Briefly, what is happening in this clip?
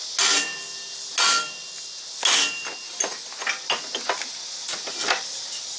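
Steel hammer striking a driveshaft's U-joint yoke held in a bench vise, smacked hard to drive a U-joint bearing cap out of the yoke.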